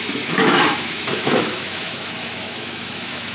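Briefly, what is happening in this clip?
Food sizzling on a hot flat-top steel griddle: ham slices, sliced onion and pineapple frying, with a steady hiss.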